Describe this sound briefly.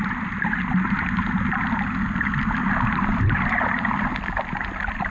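Underwater sound picked up through an action camera's waterproof housing on a coral reef: a steady watery hiss full of fine crackles.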